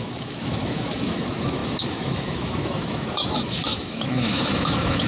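An egg frying in oil in a steel wok, sizzling steadily, while a metal spatula scrapes and taps against the wok a few times, about one and a half seconds in and again between two and a half and three and a half seconds in.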